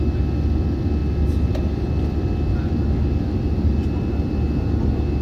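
Steady low cabin noise of an AirAsia Airbus A320 climbing after takeoff: jet engines and rushing air heard from a window seat beside the engine, with a few faint steady tones above.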